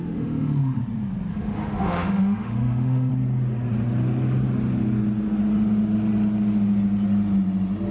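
Lamborghini Aventador V12 engines running at low speed as the cars roll slowly past, a low steady engine note that shifts in pitch early on, with a short sharper burst about two seconds in.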